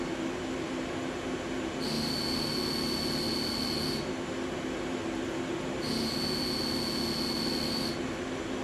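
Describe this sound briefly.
CNC lathe with a driven milling tool cutting a 60 HRC hardened steel pin.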